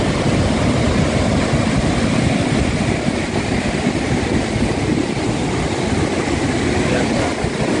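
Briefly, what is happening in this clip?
Waterfall: a steady, deep rush of falling water.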